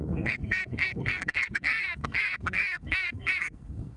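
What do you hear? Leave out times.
Mallard duck call blown at passing ducks: a rapid chattering feed call.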